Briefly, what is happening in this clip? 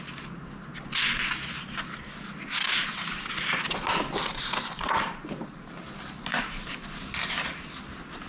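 Pages of a large paperback book being turned by hand, the paper swishing and flapping in quick flurries of flips.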